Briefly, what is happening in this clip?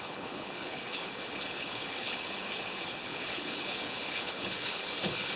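Food sizzling in a frying pan on the stove, with a few light clicks of a utensil against the pan.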